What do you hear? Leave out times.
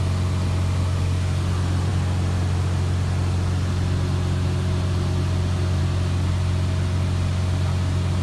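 Cessna O-2A's rear engine running steadily on its own with the front propeller feathered, a loud, even drone with airflow noise heard inside the cockpit.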